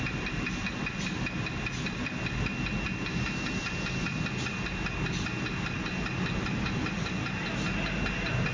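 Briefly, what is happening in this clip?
Rotary bottle labeling machine and its conveyor running at speed: a rapid, even clatter over a steady hum.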